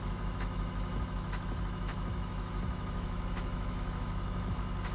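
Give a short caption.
Case CX60C mini excavator's diesel engine running steadily while its boom and bucket are worked.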